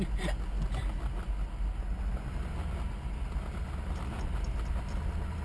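A truck driving on a dirt trail, heard from inside the cab: a steady low engine and road rumble.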